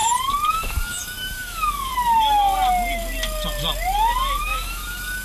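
Fire truck's wailing siren, heard from inside the cab, its pitch sweeping slowly up and down about once every four seconds.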